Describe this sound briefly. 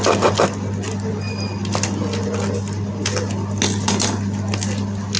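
Crackling clicks of a knife cutting a plastic sheet and brushing the polystyrene (thermocol) balls beneath.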